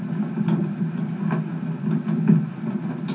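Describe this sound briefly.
Wood fire burning in a fireplace: logs crackling with irregular sharp pops over a low steady rumble.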